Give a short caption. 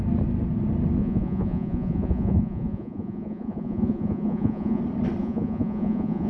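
Bus driving at speed, heard from inside the passenger cabin.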